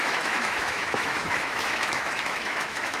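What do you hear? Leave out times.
Audience applauding.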